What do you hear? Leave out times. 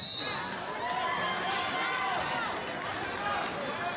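Spectators and coaches shouting at a wrestling bout, several voices at once.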